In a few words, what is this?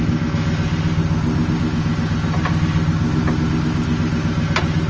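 steering rack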